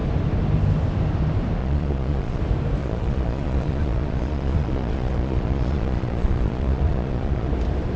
Sao Paulo, Cathedral Praca da Sé, doors open at three sides so the sounds from the streets come in